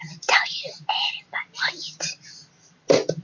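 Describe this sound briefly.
A person whispering a few short phrases.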